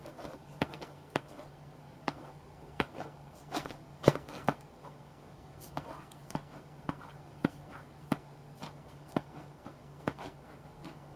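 An American Shorthair cat's claws scratching and catching at a mattress's fabric cover in quick, irregular strokes, faint, over a steady low hum.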